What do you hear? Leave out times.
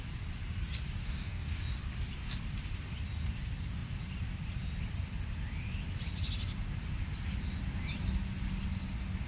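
Steady outdoor ambience: a continuous high insect drone over a low rumble, with a few faint chirps.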